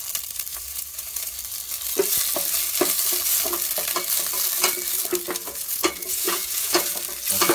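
Chopped garlic and celery sizzling in oil in a stainless steel pot. From about one and a half seconds in, a wooden spatula stirs them, scraping and knocking against the pot many times.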